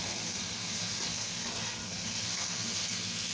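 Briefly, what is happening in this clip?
Fried rice and broccoli sizzling in a hot frying pan while a spatula stirs and scrapes through it, with scattered clicks and knocks of the spatula against the pan.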